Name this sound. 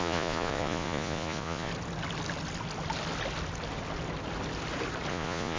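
wind and waves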